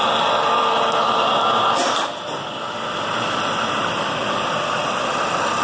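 Solberga SE1235 geared-head drill press running with its 2 hp motor, the twist drill cutting into a metal block under power down feed, a steady mechanical whine with several held tones. About one and a half seconds in, a click and the tones drop out, leaving a quieter, steady running sound.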